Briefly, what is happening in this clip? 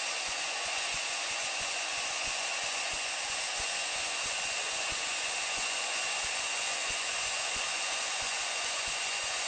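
A corded Milwaukee 6230 portable band saw, mounted vertically, cuts through a rusty flat steel bar with a loud, steady run.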